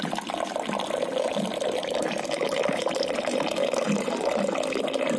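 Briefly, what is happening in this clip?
Hot water pouring in a steady stream into a cup, filling it.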